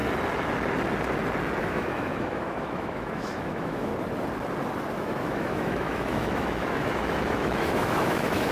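Steady wind rush on the microphone and tyre noise from an E-Mobo DuoTork dual-motor electric scooter riding fast over a wet paved path.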